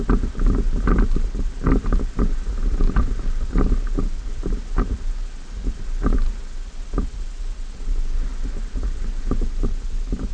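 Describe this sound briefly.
Ford F-150's 5.0 L V8 running low as the truck drives slowly over rough beach sand, with frequent knocks and rattles as it jolts over the bumps, thickest in the first two-thirds.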